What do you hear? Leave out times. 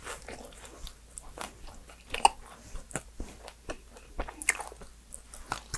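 A person biting into and chewing a brownie chocolat croissant. The crisp, flaky pastry crunches in many short, sharp crackles between quieter chewing.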